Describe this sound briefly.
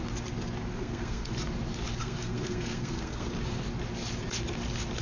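Donruss basketball trading cards being flipped through and squared up by hand: faint scattered clicks and slides of card stock over a steady low hum.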